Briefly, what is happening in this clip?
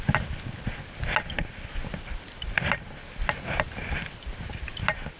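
Ice axes and climbing gear clicking and knocking as a climber moves up a snow slope.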